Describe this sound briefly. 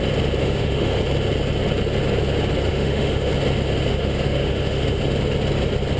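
Helicopter in flight heard from inside the cabin: a loud, steady, unbroken drone of rotor and engine, with thin steady high tones above it.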